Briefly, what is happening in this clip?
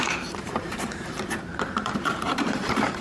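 Cardboard display box being handled and opened by hand: flaps pulled and folded.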